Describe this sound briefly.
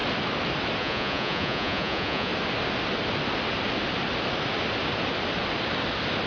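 Steady rush of fast-flowing water, an even, unbroken noise that holds the same level throughout.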